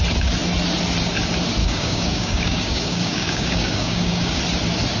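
Steady low hiss and hum of room noise, with a few soft, faint ticks as fingers crush roasted garlic and chillies into mashed red lentils on a ceramic plate.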